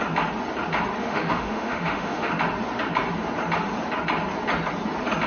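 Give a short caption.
Small metal lathe running under power, a steady motor hum under quick, irregular ticking, as a threading die in a tailstock die holder rides along a rod turning in the chuck.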